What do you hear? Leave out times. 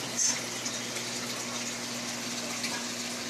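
Aquarium air bubbles and circulating water hissing steadily, over a steady low electric hum from the tank's pump.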